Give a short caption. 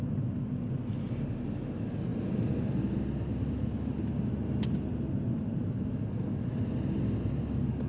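Interior noise of a car being driven: a steady low rumble of engine and tyres on the road.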